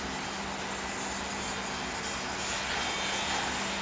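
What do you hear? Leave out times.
Construction-site machinery running, a steady engine hum over a broad rush of noise.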